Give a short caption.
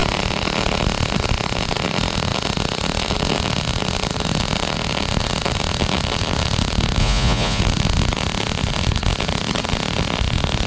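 MIG welder laying a continuous bead on a truck axle spring perch: the wire-fed arc's steady, even crackling hiss.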